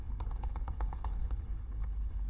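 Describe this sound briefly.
Computer keyboard typing: scattered, irregular key clicks.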